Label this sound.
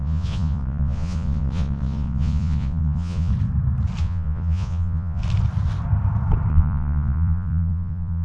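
footsteps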